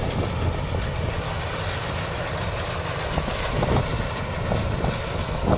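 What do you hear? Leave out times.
Iseki rice combine harvester's diesel engine running steadily while cutting ripe rice.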